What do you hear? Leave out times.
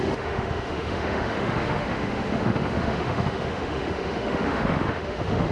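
BMW GS Adventure motorcycle engine running steadily while riding along, with wind noise on the microphone.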